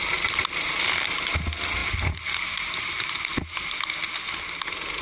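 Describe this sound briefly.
Kart engine heard from an onboard camera, its pitch rising and falling again and again as the kart accelerates and slows through the corners. Over it lies a hiss of water spray off the wet track, with frequent sharp clicks.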